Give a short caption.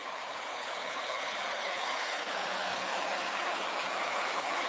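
British Rail Class 150 Sprinter diesel multiple unit pulling away from a station.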